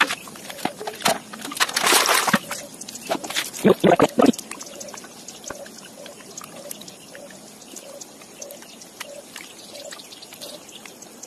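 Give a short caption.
Wild mushrooms being washed by hand in water: splashing and sloshing.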